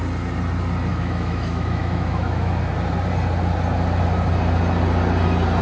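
New Holland tractor's diesel engine running steadily, a low even hum that grows slightly louder.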